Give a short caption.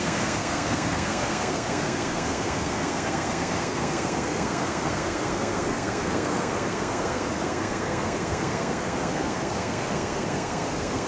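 River rapids rushing over rocks in a gorge: a loud, steady roar of white water.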